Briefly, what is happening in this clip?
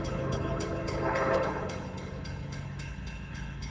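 Amtrak Downeaster's GE P42DC diesel locomotive approaching and sounding its air horn chord.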